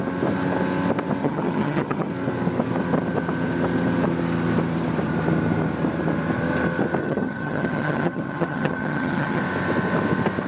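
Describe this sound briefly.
A Ski-Doo snowmobile engine runs steadily while riding, its pitch wavering a little.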